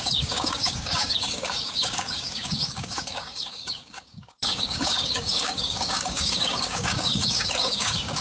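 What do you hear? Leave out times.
Soft, irregular footfalls of a racehorse being led at a walk.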